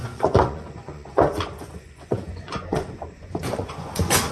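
Heavy knocks and thumps on a wooden trailer deck as boots step onto the boards and hog carcasses are shifted and dropped. About five sharp knocks about a second apart, the loudest about one and a half seconds in.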